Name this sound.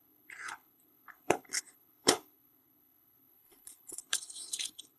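slime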